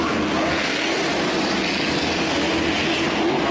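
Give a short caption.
Several NASCAR race engines running at once, a steady overlapping drone of V8s on track.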